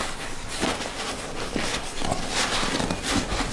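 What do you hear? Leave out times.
A car seat cover rubbed and handled as it is pulled and smoothed over the seat.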